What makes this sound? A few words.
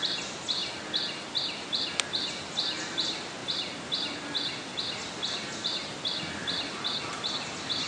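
bird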